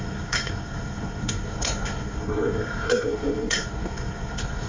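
A fork clicking and scraping on a ceramic plate while picking at grilled fish: about six short, sharp clicks, spaced unevenly.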